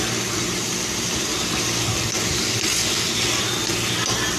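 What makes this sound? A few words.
frying pan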